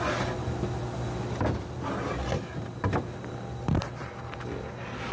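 About five sharp knocks and bumps, with rustling handling noise near the start, over a steady low hum.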